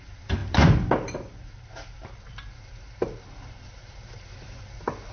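A few knocks and clicks of a utensil against a frying pan, the loudest about half a second in, over faint sizzling of chopped onion, bell pepper and tomatoes frying in oil.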